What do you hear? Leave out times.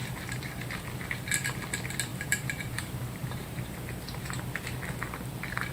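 Toy poodle eating from its bowl.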